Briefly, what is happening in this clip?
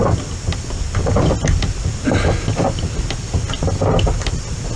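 Pliers squeezing a pop-up camper canvas's strip into its roof-edge track.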